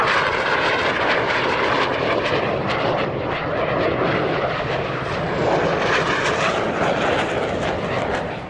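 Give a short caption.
Jet noise from Blue Angels F/A-18 Hornets flying past.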